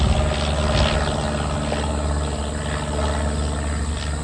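Aircraft engine drone: a steady low hum with several held tones that slowly fades as the aircraft moves away.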